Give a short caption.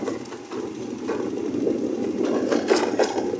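Small motorcycle running along a rough dirt track, its engine and frame rattling and clattering in uneven surges, with a faint steady whine underneath.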